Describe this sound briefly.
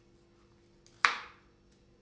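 Cauliflower florets being cut from the head with a knife on a wooden cutting board.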